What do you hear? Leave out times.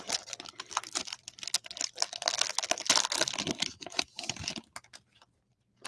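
Plastic cellophane wrapper of a cello pack of NBA Hoops trading cards crinkling and tearing as it is opened. The sound comes in bursts.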